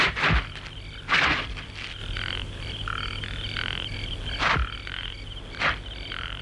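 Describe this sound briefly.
Film soundtrack night ambience of frogs croaking.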